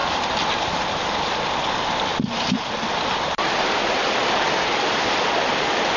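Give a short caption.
Steady rushing of running water.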